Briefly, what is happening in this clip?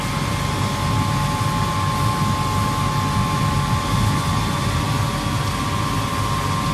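Steady machine hum and hiss, deepest in the low range, with a few faint steady tones above it and no change.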